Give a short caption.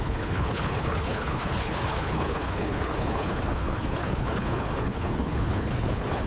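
Racing kart's engine running at race pace, heard from the onboard camera along with road and air noise.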